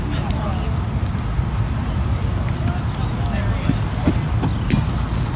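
Steady low background noise with faint distant voices, then one sharp thump about four and a half seconds in: a foot kicking a rubber kickball.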